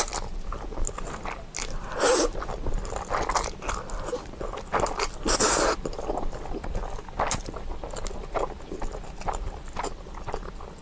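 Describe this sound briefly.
Close-miked chewing and biting as a person eats Carbo Buldak stir-fried instant noodles and cheese-filled dumplings, with many short, sharp mouth clicks and a few longer noisy stretches.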